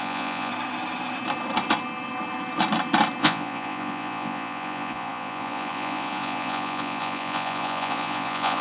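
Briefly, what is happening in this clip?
Drill press running with a Forstner bit boring into a wooden slab: a steady motor hum mixed with the grinding noise of the bit cutting wood.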